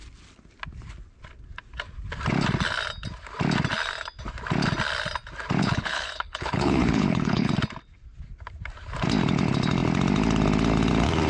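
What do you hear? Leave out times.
Cold start of a cheap two-stroke chainsaw with its base gasket removed.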